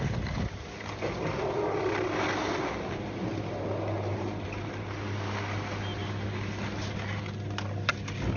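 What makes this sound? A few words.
skis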